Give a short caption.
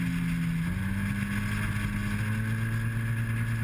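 Yamaha TMAX maxi-scooter's parallel-twin engine at full throttle, its automatic transmission holding the revs at one steady note, with wind rush.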